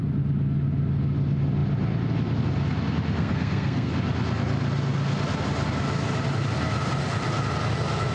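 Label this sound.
freight train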